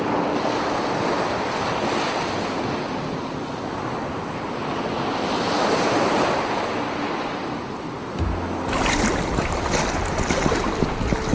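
Small sea waves washing up on a sandy shore, swelling and fading. About eight and a half seconds in, close splashing and sloshing of shallow water as someone wades in, with a low rumble of wind on the microphone.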